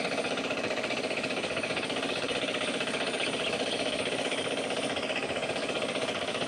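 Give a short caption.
Hand tractor engine running steadily off to one side, with a fast, even beat.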